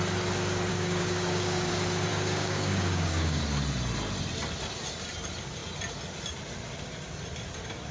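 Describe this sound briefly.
Wood-Mizer LT70 portable band sawmill running steadily.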